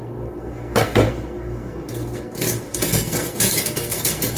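Dishes and cutlery clinking: two sharp knocks about half a second in, then a run of rapid light clinks and rattles from about two and a half seconds in.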